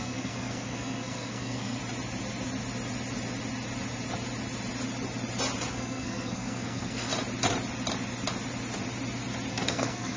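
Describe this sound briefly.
A steady mechanical hum throughout, with a few short clicks and scrapes of a metal spatula against the frying pan as the tortilla is folded and moved.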